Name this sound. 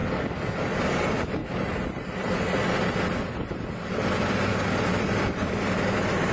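wind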